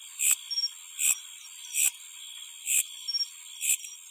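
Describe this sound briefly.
High-pitched insect stridulation.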